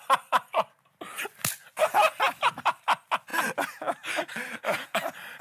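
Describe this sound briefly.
Men laughing and exclaiming over each other.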